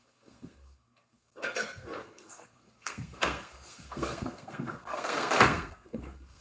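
Irregular knocks, clinks and rustling as altar items are handled and set down, the loudest about five and a half seconds in.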